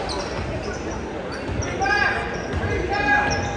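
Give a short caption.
Basketball being dribbled on a gym's hardwood court, the bounces coming in runs, with shouts and voices echoing around the hall.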